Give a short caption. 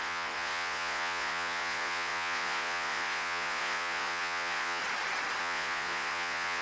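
Concert audience applauding steadily.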